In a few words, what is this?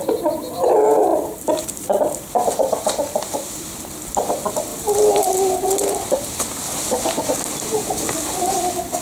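chicken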